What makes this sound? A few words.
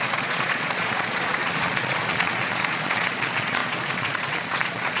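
applause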